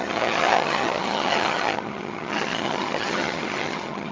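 Large plastic toy castle playset being turned around on a tabletop, its base scraping across the surface in a steady noise with a brief lull about two seconds in.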